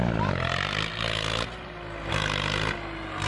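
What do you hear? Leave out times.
Swaraj 960 FE tractor's 60 hp diesel engine revving hard under load, its pitch rising and falling again and again as the tractor is thrown around and reared up onto its rear wheels.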